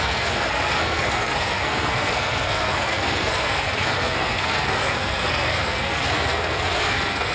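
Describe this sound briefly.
Ball chain making machine running, a steady, dense mechanical clatter as it feeds and forms the wire.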